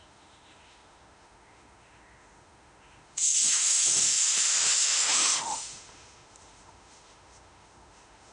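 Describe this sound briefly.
Model rocket's solid-fuel motor igniting and launching.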